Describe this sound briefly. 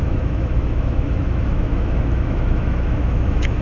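Steady road and engine drone heard inside a vehicle's cabin while driving at motorway speed.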